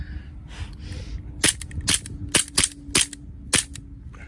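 Six sharp, loud shots from a full-metal KWC CO2-powered Colt 1911 airsoft pistol, fired in quick succession starting about a second in.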